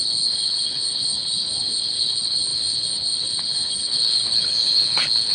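A cricket calling from its burrow in the soil: a steady, unbroken high-pitched trill. A few faint clicks come near the end.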